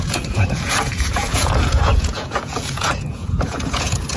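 Scattered small clicks and knocks of hands working loose metal battery hold-down fittings on a tractor, over low rumbling handling noise.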